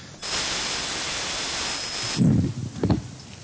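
Loud burst of static hiss from the microphone and sound system, with a thin high whine on top, lasting about two seconds and cutting off suddenly. A few faint knocks follow.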